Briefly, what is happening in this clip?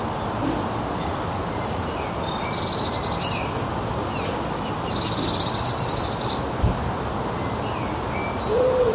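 Garden ambience over a steady low rumble.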